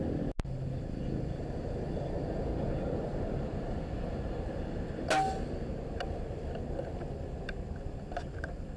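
Steady low rumble, with one loud, sharp crack about five and a half seconds in and a few faint ticks after it.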